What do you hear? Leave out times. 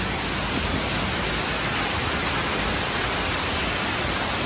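Steady, even rushing noise of a waterfall.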